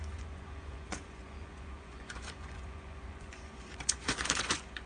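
Light clicks and taps of a clear plastic container and miniature model trees being handled, sparse at first, then a quick cluster of taps about four seconds in. A faint steady hum runs underneath.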